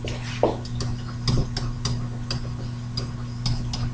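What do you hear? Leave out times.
Stylus tapping and scratching on a tablet screen during handwriting: a string of quick, irregular clicks over a steady low electrical hum.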